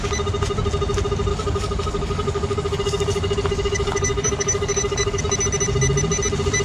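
Metal detector sounding a steady, rapidly pulsing buzz tone: electromagnetic interference chatter, which the detectorist calls horrible.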